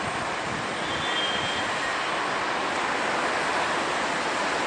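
Diesel multiple unit MT 30020 departing and running away down the track, its engine and wheels giving a steady rushing noise, with one sharp click just after the start.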